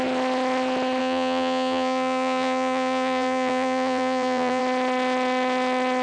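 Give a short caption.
Motor and propeller of an RC model T-28 plane, heard from a camera on board, running at a steady high pitch in flight.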